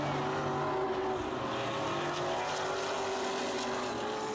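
Vintage modified race cars running on an oval track. Several engines sound at once at different pitches, their notes drifting slightly up and down.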